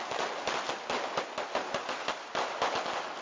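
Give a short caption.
A traca, a long string of firecrackers laid on the street, going off.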